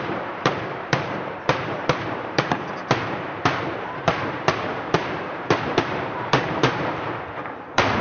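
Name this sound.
fireworks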